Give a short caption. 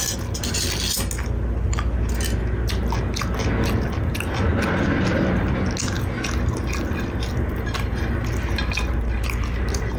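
Close-up chewing of a mouthful of beef biryani, with wet lip smacks and small mouth clicks throughout.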